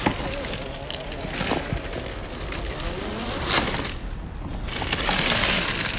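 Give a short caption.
Dry leaves crackling and small stones clicking as a scale RC rock crawler is driven over leaf-strewn rocks, with many sharp clicks over a steady hiss.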